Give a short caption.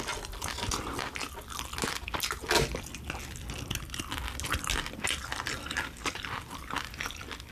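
Close-up crunching and chewing of butter-grilled dohwa shrimp heads: the crisp shells crack in quick, irregular crackles, with a few louder crunches.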